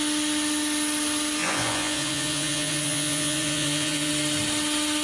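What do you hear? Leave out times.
CNC router spindle motor spinning up.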